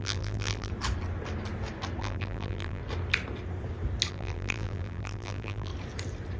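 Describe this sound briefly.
Close-miked chewing of a raw cucumber stick.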